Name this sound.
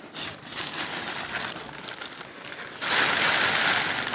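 rustling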